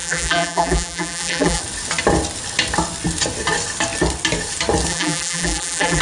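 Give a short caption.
Sliced onions and fennel seeds sizzling in hot oil in a stainless steel pan while being sautéed, with a steady frying hiss. The stirring utensil scrapes and clicks against the metal pan again and again.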